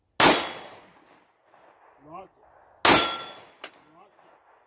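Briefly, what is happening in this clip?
Two shots from a PSA Dagger 9mm compact pistol.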